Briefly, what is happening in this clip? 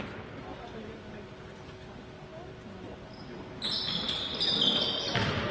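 A basketball bounces on a wooden sports-hall floor with a hall echo: single knocks during the free throws.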